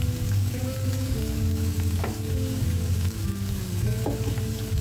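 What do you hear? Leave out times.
Split peas and minced meat sizzling in oil in a nonstick pan, with a spatula scraping and stirring through them at times. There are a few sharp clicks of the spatula against the pan.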